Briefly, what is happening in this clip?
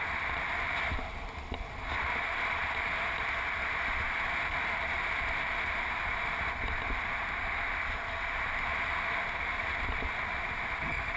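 Steady rushing wind and tyre noise from a road bike rolling along a paved path, heard from a handlebar-mounted camera, with uneven low rumbles of wind buffeting the microphone.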